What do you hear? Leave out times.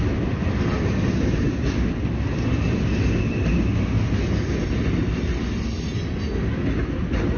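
Loaded trash-container freight cars rolling past close by: a loud, steady rumble of steel wheels on rail.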